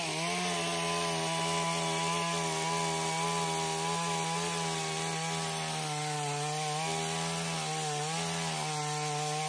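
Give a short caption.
Stihl MS 382 two-stroke chainsaw running at high speed after a no-start fault was fixed.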